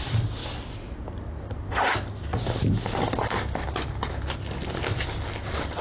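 Plastic shrink-wrap being torn and crinkled off a trading-card hobby box: irregular crackling with short tearing rips, the loudest about two seconds in and again a little later.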